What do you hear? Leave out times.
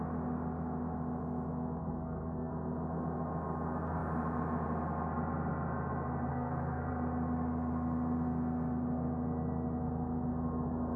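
Two large suspended gongs played together with soft mallets, one in each hand: a dense, steady wash of many overlapping tones, heaviest in the deep range, with no single strike standing out.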